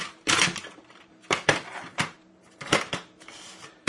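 Drawing supplies being handled on a desk: a quick, uneven series of short clatters, knocks and rustles, about six in four seconds.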